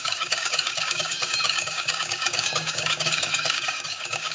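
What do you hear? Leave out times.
Wire whisk beating a thick paprika-mustard paste in a stainless steel mixing bowl, a fast, continuous scraping and clicking of the wires against the metal. Olive oil is being drizzled in to emulsify it into a dressing. A faint steady low hum sits underneath.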